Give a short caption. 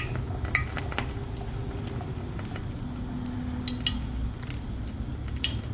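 A potato-and-egg maakouda patty frying in shallow oil in a frying pan: a steady sizzle with scattered small crackles and pops.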